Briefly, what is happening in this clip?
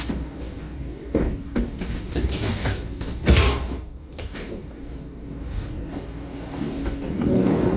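Rusty metal wire cart knocking and clattering as it is handled and loaded into a cargo van's open sliding side door.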